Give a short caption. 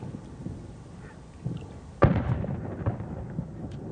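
Aerial firework shell heard from a distance.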